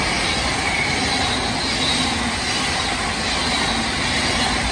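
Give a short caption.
Passenger trains passing through a station: steel wheels rumbling and clattering on the rails, with a faint high squeal riding over the noise.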